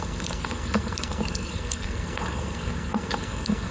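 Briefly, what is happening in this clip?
Scattered, irregular sharp wet clicks and slaps as a hand sorts through mud and small fish in a plastic basket, over a faint steady high whine.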